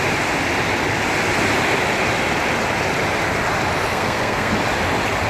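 Small waves washing steadily onto a pebble lakeshore.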